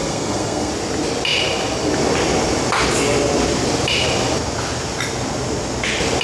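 Snapping shrimp in the mangrove mud snapping their claws: five sharp pops about a second apart, each like a finger snap.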